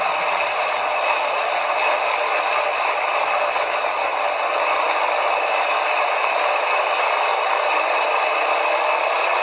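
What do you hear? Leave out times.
Quad bike riding over rough ground, heard on board: a steady rattling and scraping noise with no pauses.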